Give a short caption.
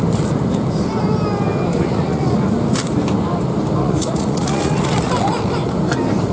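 Airliner cabin during boarding: a steady low hum and passenger murmur.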